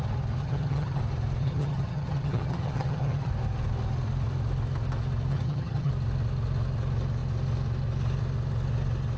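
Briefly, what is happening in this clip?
Lowe's-branded riding mower's 18-horsepower Briggs & Stratton twin-cylinder engine running at a steady speed as the mower is driven along, on a newly fitted carburetor.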